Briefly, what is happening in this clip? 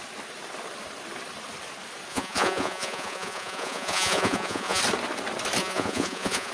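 Shovelfuls of stream gravel tipped onto the steel screen of a water-fed sluice box: stones rattling and scraping on the metal at irregular intervals, over steady running water.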